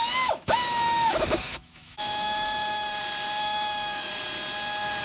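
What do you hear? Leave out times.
Electric motor of a power tool whining at steady speed.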